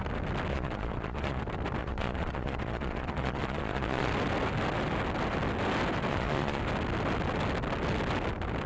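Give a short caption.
Strong wind buffeting the camera's microphone: a loud, steady rumble with no let-up.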